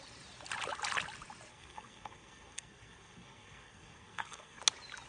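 Water splashing as large fish thrash at the surface to take food. A burst of splashing comes about a second in, then a few short sharp splashes near the end.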